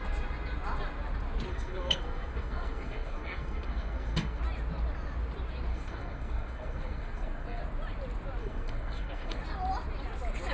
Lujiazui, Pudong New Area - Walking on the bridge
Below the vehicles on the road, Most travelers to and from the crowd, Binaural recording, Zoom H6+ Soundman OKM II
Pudong, Shanghai, China